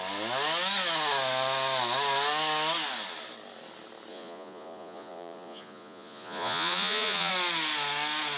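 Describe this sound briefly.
Chainsaw cutting wood in three long runs, its engine pitch rising and falling as it works under load, with a low steady running sound between the first spells.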